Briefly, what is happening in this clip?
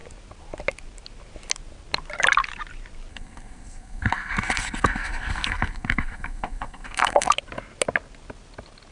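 Water splashing and sloshing around a GoPro in its waterproof housing as it breaks the lake surface and goes back under, with sharp clicks and knocks from the housing being handled.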